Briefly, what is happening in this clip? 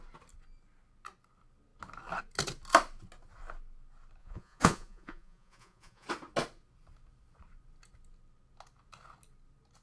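A trading-card box being opened by hand.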